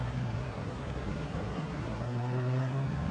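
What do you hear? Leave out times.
Urban street traffic.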